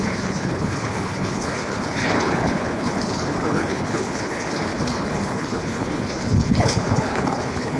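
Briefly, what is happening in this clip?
A steady hiss of outdoor background noise.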